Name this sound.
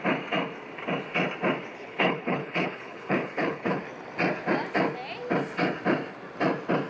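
model steam locomotive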